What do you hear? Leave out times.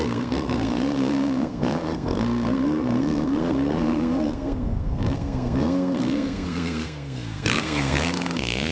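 A 2015 Suzuki RM-Z450's single-cylinder four-stroke motocross engine revving hard and falling back again and again as the bike accelerates, shifts and backs off around the track, with rushing wind noise on the helmet camera.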